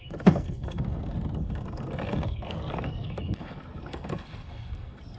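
Water lapping and sloshing around a plastic pedal kayak, with a sharp knock about half a second in and a few softer knocks of gear against the hull, and a few short bird chirps.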